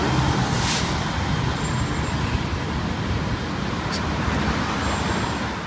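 Street traffic with a bus among the passing vehicles: a steady engine and tyre rumble, with a short hiss about half a second in.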